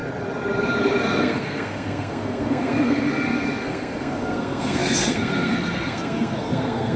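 Electric tram running on its rails, a steady rumble with a faint whine. A sharp knock right at the start and a brief hiss about five seconds in.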